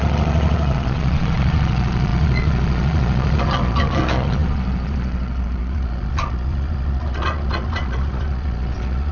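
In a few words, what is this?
sawmill engine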